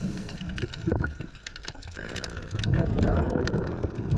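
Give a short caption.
Scuba diver breathing through a regulator underwater.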